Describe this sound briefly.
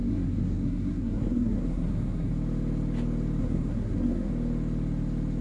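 Cold start of a 9th-generation Honda Civic with a 2.5-inch mid pipe, resonator delete and 2.5-inch axle-back exhaust.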